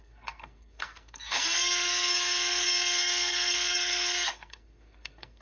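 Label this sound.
cordless drill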